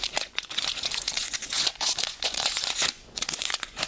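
Foil wrapper of a Pokémon trading card booster pack crinkling and tearing as it is opened by hand, a dense crackle with a short pause a little after three seconds.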